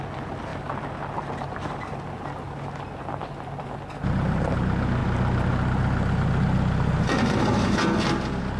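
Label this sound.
tractor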